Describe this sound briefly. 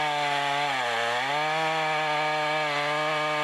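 Stihl MS 661 Magnum two-stroke chainsaw cutting into a ponderosa pine trunk, its engine note dipping as the bar bites in.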